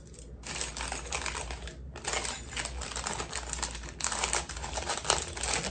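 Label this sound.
packaging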